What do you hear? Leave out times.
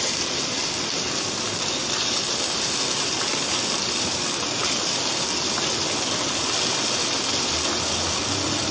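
T-bone steak sizzling on a hot electric contact grill, a steady hiss.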